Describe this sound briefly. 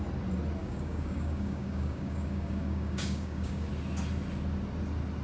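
Inside the cabin of a 2008 New Flyer C40LFR transit bus: its Cummins Westport ISL-G natural-gas engine and Allison B400R6 automatic transmission running.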